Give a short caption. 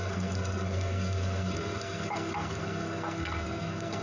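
Flour-battered tofu frying in hot oil in a wok, a steady sizzle, with a metal spoon clicking against the wok and steel bowl as pieces are added.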